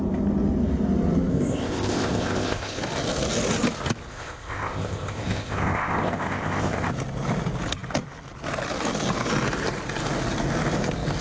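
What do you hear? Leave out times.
Skateboard wheels rolling over rough concrete and asphalt in a steady rumble, broken by a few sharp clacks of the board against the ground.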